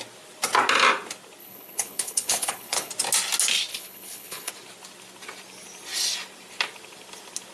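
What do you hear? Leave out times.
A plastic speedometer and instrument cluster being taken apart by hand with a screwdriver: irregular clicks, taps and rattles of screws and plastic parts.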